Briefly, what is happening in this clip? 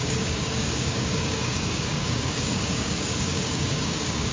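N scale model freight train running on the track.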